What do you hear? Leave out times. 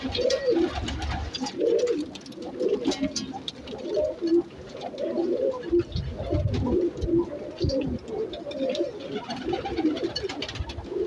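Several pigeons cooing, their low, wavering coos overlapping continuously.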